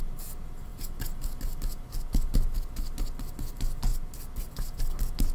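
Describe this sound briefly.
Flat paintbrush with a nearly empty load of acrylic scrubbing and dabbing across taped paper: an irregular run of dry, scratchy strokes.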